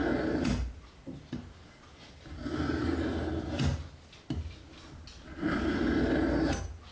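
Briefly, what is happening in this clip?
A kitchen knife being sharpened on a guided sharpening system.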